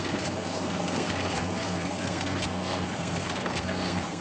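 Printing press running: a steady mechanical clatter with a low hum and repeated sharp clicks from its moving parts.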